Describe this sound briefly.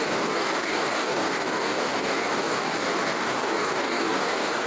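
Mountain river rushing over stones below a wooden bridge, a steady hiss of flowing water.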